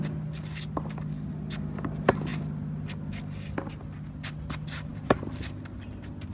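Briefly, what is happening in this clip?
Tennis balls struck in a steady baseline rally on a hard court.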